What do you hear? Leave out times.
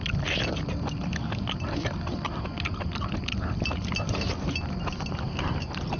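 A person eating with their hands: chewing and pulling apart cooked goat meat.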